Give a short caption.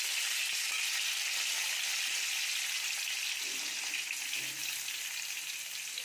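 Boiled potato pieces sizzling as they fry in hot oil in a metal kadai, turned now and then with a metal spatula that clicks against the pan.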